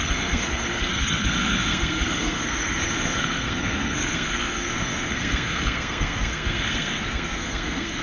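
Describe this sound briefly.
Jet ski engine and jet pump running steadily while cruising, with water rushing past the hull. Low wind rumble on the microphone runs underneath.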